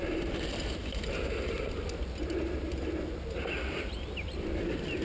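Steady, rhythmic breathing of a climber close to the microphone, each breath a soft puff about once a second, with a few faint taps of hands on rock.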